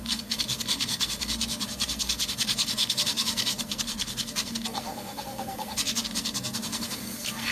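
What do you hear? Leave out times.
Ballpoint pen scratching on paper in many quick, short hatching strokes, faint.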